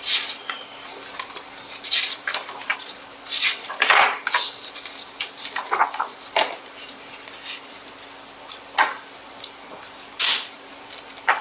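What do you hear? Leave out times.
Paper pages of a hardcover book being turned and handled by hand: irregular rustles and crackles.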